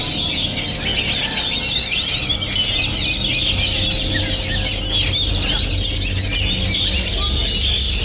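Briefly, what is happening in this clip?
Oriental magpie-robins singing continuously: a dense run of quick, overlapping whistles and chirps, over a steady low rumble.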